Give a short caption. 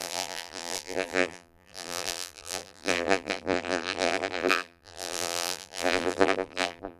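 Small clear plastic bags crinkling and rustling in the hands as loose LEGO parts are bagged, in irregular bursts with short pauses.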